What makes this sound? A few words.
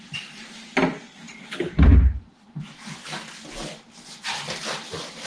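knock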